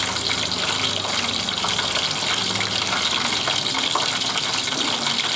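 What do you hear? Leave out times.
Steady sizzle of a whole fish deep-frying in a bowl of hot, bubbling oil.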